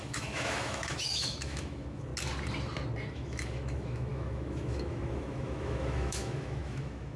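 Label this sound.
kitchen tap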